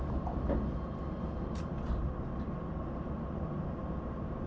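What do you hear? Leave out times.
Keihan limited express electric train running on the rails, heard from inside the car: a steady rumble.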